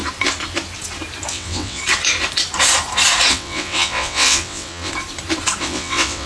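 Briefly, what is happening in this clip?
Chewing and eating of braised pork and rice, with wooden chopsticks repeatedly clicking and scraping against a ceramic bowl.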